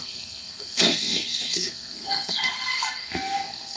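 The tail of a throat-clearing cough at the very start, then a softer breathy noise about half a second in. A rooster crows faintly near the end, heard as thin pitched calls with a falling glide.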